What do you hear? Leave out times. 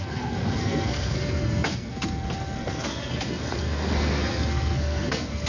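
Passenger train carriages passing close by, with a steady rumble and the wheels clacking sharply over rail joints. Behind it the level crossing's warning alarm sounds, two tones taking turns.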